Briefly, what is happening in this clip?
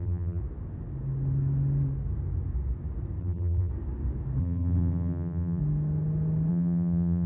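Porsche sports car driving, heard from inside the cabin: a steady engine and road rumble.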